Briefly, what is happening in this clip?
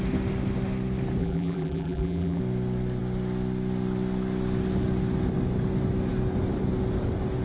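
The outboard motor of a small open passenger boat runs steadily under way, over rushing water and wind noise.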